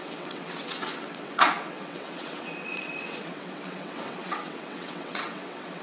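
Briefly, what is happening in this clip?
Baking paper crinkling and rustling as a brownie slab is handled on it.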